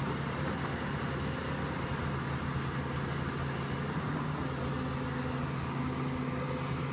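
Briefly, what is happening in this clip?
Sany crawler excavator's diesel engine running steadily as it digs.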